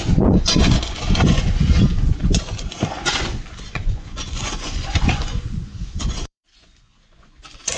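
Shovels and hoes scraping and chopping into dry, stony soil in irregular strokes, the loudest about half a second in. The sound cuts out for about a second near the end, then resumes.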